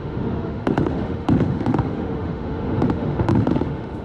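Aerial fireworks shells bursting in the sky, about six sharp bangs at uneven intervals, some in quick pairs, over a steady background rush.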